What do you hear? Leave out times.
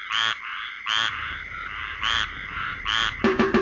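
A frog calling.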